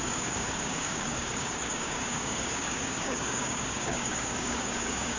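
Crickets chirring in the background: a steady, high-pitched trill that runs on without a break, with a few faint marker strokes on a whiteboard.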